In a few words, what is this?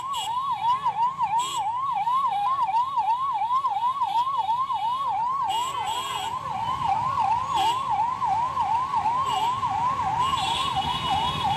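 ambulance siren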